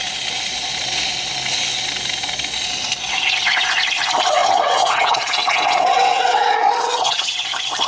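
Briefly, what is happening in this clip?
Rancilio Silvia's steam wand hissing into a stainless milk pitcher, steaming and frothing the milk with a steady gurgling hiss.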